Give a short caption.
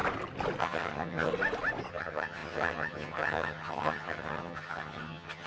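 Wild animals calling.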